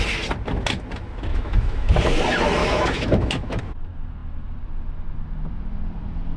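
Pleated cab window blinds in a campervan being slid open: two long, rattling slides, each followed by a few sharp clicks as the blinds catch in their frames. Afterwards rain patters steadily on the van.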